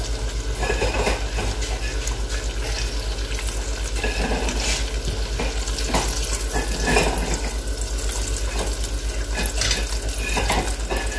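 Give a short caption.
Plantain turnovers deep-frying in a small saucepan of hot oil: a steady sizzle, with scattered short clinks as a wire spider skimmer turns them in the pan.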